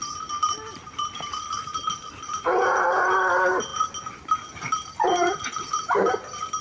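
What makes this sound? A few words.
animal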